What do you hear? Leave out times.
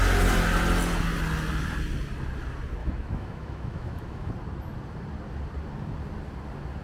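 City street traffic.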